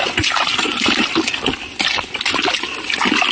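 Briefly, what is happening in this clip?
Wet mud and water squelching and splashing in a flooded paddy field, with scattered sharp clicks and knocks from hands and boots working around a walking tractor's cage wheels and tiller. No engine is running.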